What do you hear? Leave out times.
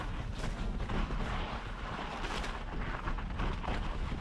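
Wind buffeting the microphone over the rumble and rattle of a bike rolling over a trail, a steady rough noise with strong low rumble.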